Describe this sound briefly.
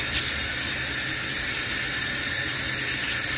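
Bathroom sink tap running steadily as water is splashed onto the face to rinse it, with a few short splashes along the way.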